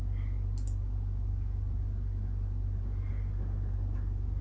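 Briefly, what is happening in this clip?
A steady low rumble.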